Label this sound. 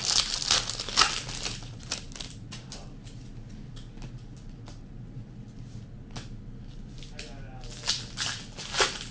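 card pack wrapper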